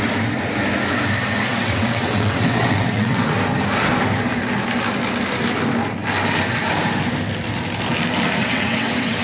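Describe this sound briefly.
A model train running on the layout's track: the miniature locomotive's electric motor and the wagons' wheels make a steady rolling rattle on the rails, with a thin high whine underneath.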